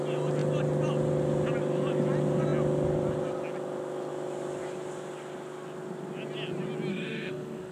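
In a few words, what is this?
engine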